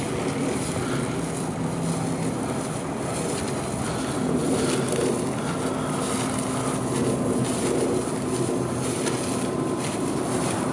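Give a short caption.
Steady low mechanical hum over street background noise, with light footsteps on pavement.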